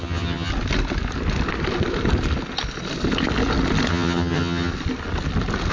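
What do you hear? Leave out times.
Footsteps on a forest trail: irregular crunching and crackling with light rustling, over a low rumble.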